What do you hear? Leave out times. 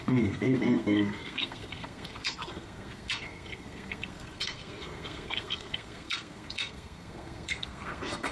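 Close-up mouth sounds of someone eating sauced seafood from a seafood boil: chewing with wet lip smacks and scattered clicks.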